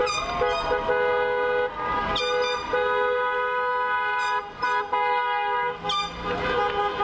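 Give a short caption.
Many car horns honking at once, overlapping without a break: long held blasts mixed with short repeated toots, from a slow line of passing cars.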